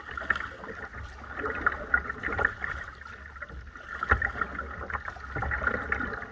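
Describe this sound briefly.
Water sloshing and splashing against a plastic kayak's hull as it is paddled, picked up by a camera mounted on the bow, with a low rumble underneath.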